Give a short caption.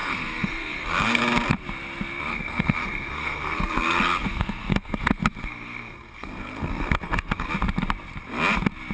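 Motocross bike engine revving hard, its pitch climbing and dropping again and again as the rider works the throttle and shifts gears around the dirt track, with heavy wind noise on the helmet-camera microphone.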